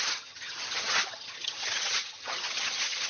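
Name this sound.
footsteps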